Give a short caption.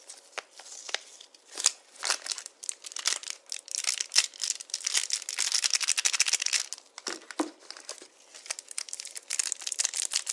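Candy bar and cookie wrappers crinkling and tearing as hands handle and open them.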